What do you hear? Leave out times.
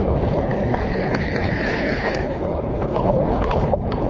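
Swollen, muddy river water rushing over a low weir and churning in the pool below: a loud, steady roar of water with crackling splashes.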